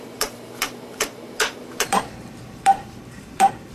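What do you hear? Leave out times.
Sledgehammer striking an 8-foot copper ground rod through a 2x4 guide board, driving it the last foot or so into the ground.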